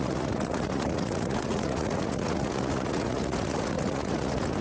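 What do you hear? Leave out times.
Steady wind rush and engine noise of an Indian Chieftain V-twin motorcycle cruising at a constant speed, heard from a camera mounted on the bike with wind buffeting the microphone.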